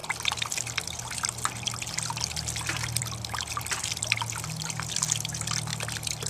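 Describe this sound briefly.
Water trickling and dripping steadily from a garden fountain into its basin.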